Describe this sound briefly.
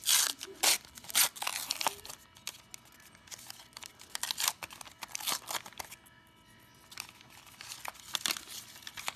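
Foil wrapper of a baseball card pack being torn open and crinkled, in several loud bursts of ripping and rustling.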